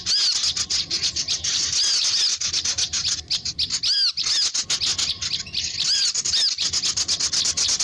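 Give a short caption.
Bird-lure recording of small songbirds: a loud, dense, unbroken stream of rapid, high-pitched chirps and twitters, played to call small birds in.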